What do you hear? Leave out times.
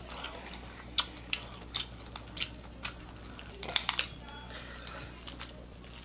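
Close, dry sounds of eating a seafood boil: scattered sharp clicks and cracks of shrimp shells being peeled by hand, with chewing in between.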